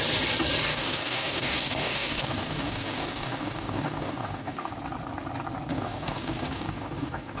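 Rice sizzling in oil in a stainless steel pot, stirred with a wooden spoon with small scraping ticks. About two and a half seconds in it cuts off to a quieter, steady bubbling of stuffed courgettes simmering in a pot.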